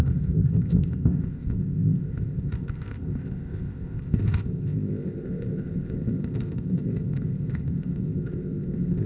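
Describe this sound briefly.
Bicycle riding, with a steady low rumble of tyres and wind on the microphone.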